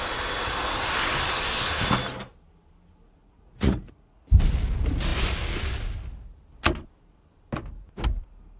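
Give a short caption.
Dyson V8 Absolute cordless stick vacuum running, a rushing noise with a faint high whine, broken by several quick cuts and clicks.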